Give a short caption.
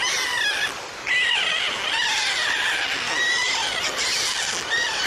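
White stork chicks calling in high, squeaky, short falling cries.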